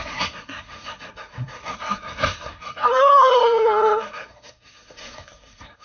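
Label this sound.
dog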